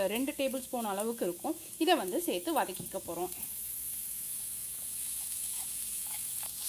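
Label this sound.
frying food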